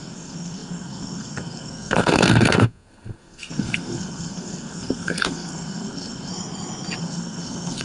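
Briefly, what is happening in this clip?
Tarot cards being shuffled and handled by hand.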